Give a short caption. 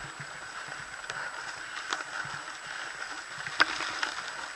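Mountain bike ridden over dry, grassy dirt: faint tyre and drivetrain noise with light rattles and clicks from the bike.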